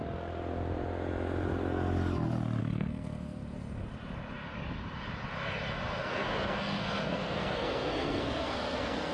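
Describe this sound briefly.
Jet airliners flying low overhead on landing approach. First comes an engine tone with many overtones sliding slowly down in pitch.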